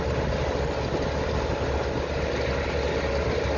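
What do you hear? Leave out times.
Open-top jeep's engine running steadily as it drives along, a low rumble with a steady whine held above it.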